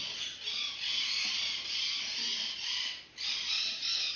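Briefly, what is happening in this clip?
Domestic pigeons in a loft.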